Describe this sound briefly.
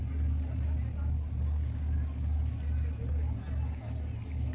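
Deep, steady engine hum from a large high-speed catamaran ferry moored at the pier.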